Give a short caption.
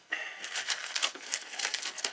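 Thin clear plastic bag crinkling as a plastic kit sprue is slid out of it.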